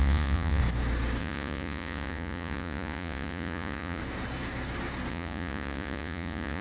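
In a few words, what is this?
excavator engine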